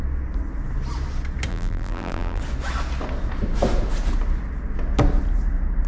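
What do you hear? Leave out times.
Handling noise as hands work the wires of a tweeter and its small inline capacitor on a desk.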